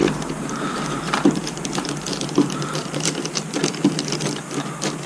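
Light clicks and taps of a hand driver and fingers working plastic and metal parts on an RC truck's rear suspension as it is taken apart, with a few sharper knocks about one, two and three and a half seconds in.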